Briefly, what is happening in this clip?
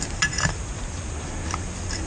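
Metal parts of an aircraft dry vacuum pump clinking and knocking against each other and the workbench as they are handled and fitted together: scattered clicks and clinks.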